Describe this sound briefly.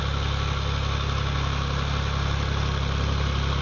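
Massey Ferguson 135 tractor engine running steadily under load while pulling a plough, growing gradually louder as the tractor approaches.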